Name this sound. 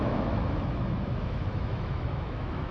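jet airliner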